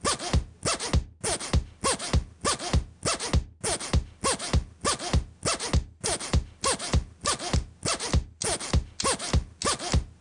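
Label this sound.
pen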